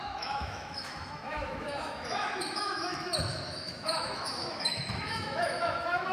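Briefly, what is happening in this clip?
Basketball game on a hardwood gym floor: a ball bouncing in irregular thuds and sneakers squeaking in many short, high squeals, with spectators' voices in an echoing hall.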